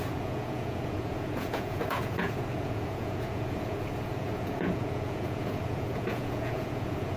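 A few short, sharp knocks and taps of cats batting at and shoving a cardboard box, the loudest about halfway through, over a steady low background hum.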